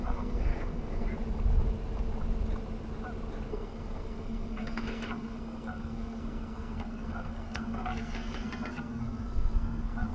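Waterfowl calling with short scattered honks and quacks over a steady engine hum, with bursts of sharp clicks about halfway through and again near the end.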